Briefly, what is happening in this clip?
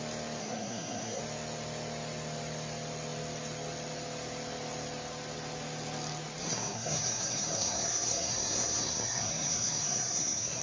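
CNC vertical milling machine cutting steel, its spindle and end mill making a steady hum of several tones.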